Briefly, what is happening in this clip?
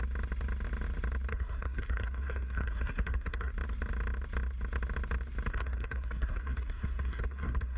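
Motorcycle engine running at a steady pace on a gravel dirt track, a continuous even engine note over a heavy low rumble that does not rise or fall.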